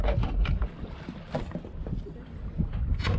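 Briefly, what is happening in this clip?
Sailboat's electric anchor windlass bringing the anchor home into the bow roller.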